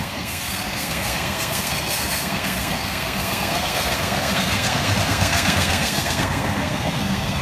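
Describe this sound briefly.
Loaded intermodal freight cars of a Florida East Coast Railway train rolling past: a steady, loud noise of steel wheels on the rails.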